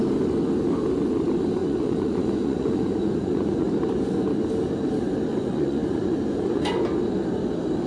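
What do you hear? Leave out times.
Steady, loud low roar of a commercial gas wok burner at full flame while a wok of chili and bean-paste base fries.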